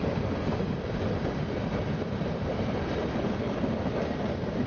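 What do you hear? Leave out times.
Loaded freight train of covered hopper cars rolling steadily past, its steel wheels running over the rails and rail joints in a continuous noise.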